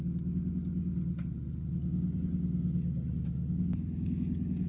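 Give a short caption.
Lifted first-generation Porsche Cayenne's engine running at low revs as it crawls over slickrock, a steady deep rumble that swells and eases slightly, with a few sharp clicks now and then.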